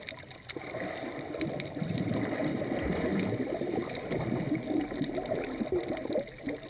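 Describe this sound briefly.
Water sloshing and churning heard from underwater, muffled through a camera housing.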